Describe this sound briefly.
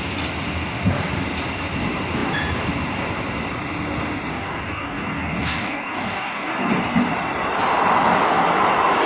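Steady rumble and rattle of a passenger train running on the rails, heard from inside a carriage, with a few sharp knocks along the way.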